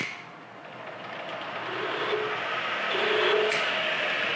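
Milling machine spindle running while a single-flute countersink cuts a chamfer into a drilled hole in a metal block. A sharp click comes right at the start, and the cutting noise builds to its loudest about three and a half seconds in.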